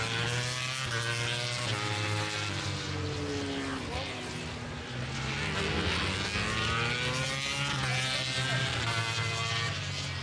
Donington Park Circuit, Derby, United Kingdom - British Motorcycle Grand Prix 2005 ... moto grandprix ...
British Motorcycle Grand Prix 2005 ... free practice one ... part one ... the era of the 990cc bikes ... single point stereo mic to minidisk ...
22 August 2005